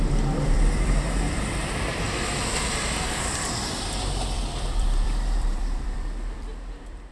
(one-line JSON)
{"title": "Swedenborgsgatan, fan noise", "date": "2011-07-17 14:34:00", "description": "A few steps around the corner of the house makes the noise disappear completely. Recorded for World Listening Day 2011.", "latitude": "59.32", "longitude": "18.06", "altitude": "40", "timezone": "Europe/Stockholm"}